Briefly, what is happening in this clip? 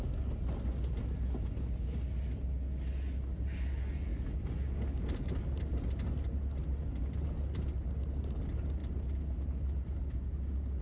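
Car driving on a dirt road, heard from inside: a steady low rumble of engine and tyres on the unpaved surface, with a few short knocks.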